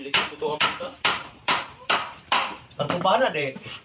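Hammer driving nails into wooden bed-frame boards: about seven even blows, roughly two a second, stopping a little before three seconds in. A man's voice follows near the end.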